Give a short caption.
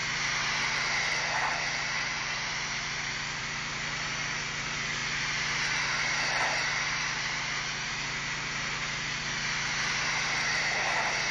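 Pressure-washer jet blasting against a brick wall.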